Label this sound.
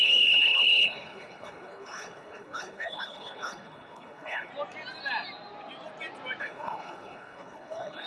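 whistle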